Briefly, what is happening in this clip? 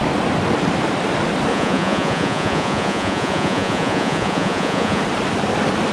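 Small rocky forest stream rushing steadily over cascades and riffles.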